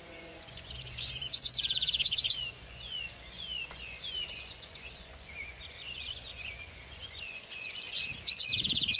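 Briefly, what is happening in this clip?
European goldfinch singing.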